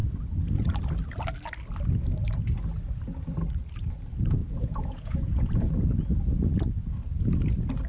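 Wind rumbling on the microphone of a canoe being paddled, the noise swelling and easing every second or two, with small splashes and knocks from the paddle.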